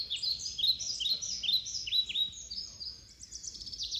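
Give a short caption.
Small songbirds singing.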